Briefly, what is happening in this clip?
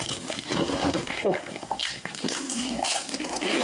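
Close-miked crunching and chewing of fast food, a dense, unbroken run of crisp bites and chews.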